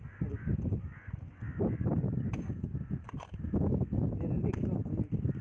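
Hammer striking a chisel that is cutting through the thin tinplate of a tin can set on a stone, giving several sharp, irregular metallic knocks.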